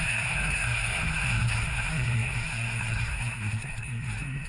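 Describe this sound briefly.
Car driving up a winding mountain road: a steady low engine hum under tyre and wind noise.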